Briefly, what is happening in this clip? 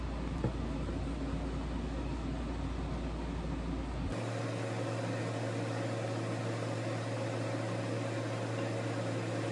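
Steady low hum of room or appliance noise.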